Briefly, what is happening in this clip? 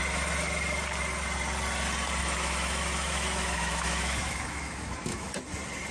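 Small supercharged engine of a 1988 Mitsubishi Minicab kei truck idling steadily.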